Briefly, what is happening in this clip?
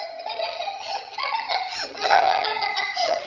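Young child laughing in several high-pitched bouts, the first starting suddenly with a quick run of laughs.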